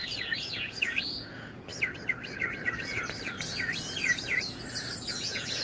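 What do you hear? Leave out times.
Birdsong played through a television.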